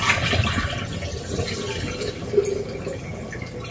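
Water running from a kitchen tap into the sink, growing quieter over the few seconds.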